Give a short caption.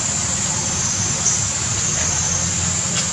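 A steady, high-pitched insect chorus that wavers slowly in level, over a low rumble of outdoor ambience.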